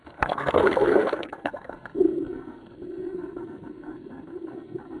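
Water gurgling and rushing loudly for about a second, then settling into a steadier, quieter gurgle.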